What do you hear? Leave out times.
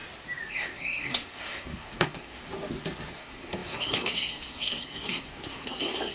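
Hungarian Kuvasz puppies scrabbling about a wooden whelping box: scattered scratches and knocks of paws on the boards.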